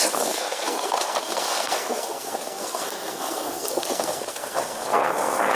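Edges scraping and hissing as they slide over packed snow, swelling louder about five seconds in.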